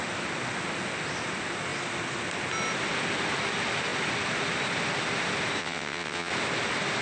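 COOLIFY2 neck cooler's fans blowing, a steady rush of air with a faint motor hum. It beeps once about two and a half seconds in as it steps up from the C2 to the C3 fan setting, and the airflow gets a little louder.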